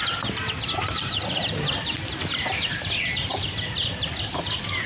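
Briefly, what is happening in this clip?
Chickens peeping and clucking.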